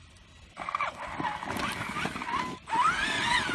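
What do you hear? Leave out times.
Traxxas Summit RC truck's electric motor whining as it crawls over rocks, rising and falling in pitch with the throttle.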